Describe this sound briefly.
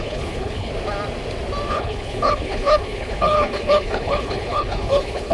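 A flock of geese honking.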